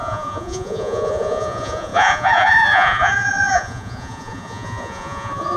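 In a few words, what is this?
rooster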